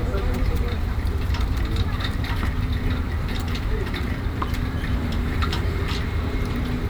entree tennisvereniging
vlaggen bij de ingang van de tennisvereniging
flags at the entance of the tennis courts, traffic